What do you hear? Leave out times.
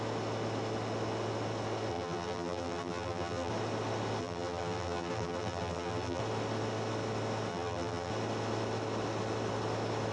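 Steady rushing noise with a constant low hum underneath: wind and riding noise picked up by a mountain-bike action camera.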